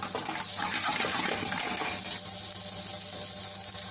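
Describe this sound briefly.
Rice and chicken tikka pieces sizzling in a black pan on a gas burner while a spatula stirs and tosses them, with frequent sharp clicks and scrapes of the spatula against the pan.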